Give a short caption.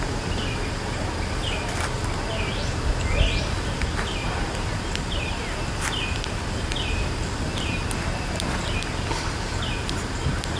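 Woodland evening ambience: a bird gives short rising chirps over and over, over a steady high insect drone. Footsteps crunch now and then on dry leaves and twigs.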